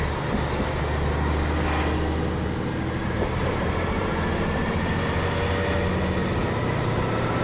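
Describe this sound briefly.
KiHa 40 diesel railcar heard from on board, its diesel engine running under way with steady running noise, the engine note shifting in pitch.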